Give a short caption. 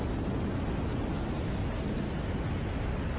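Loud, steady rush of wind and rotor noise aboard a helicopter flying with its door open.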